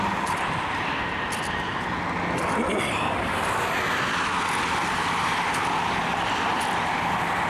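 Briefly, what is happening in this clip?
Steady road and wind noise of a car travelling at highway speed, with a low engine hum that comes and goes.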